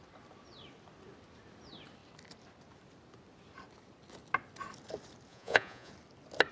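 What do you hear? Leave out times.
A knife clicking and tapping as small onions (shallots) are peeled and cut.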